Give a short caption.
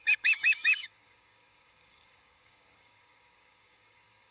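Osprey calling at the nest.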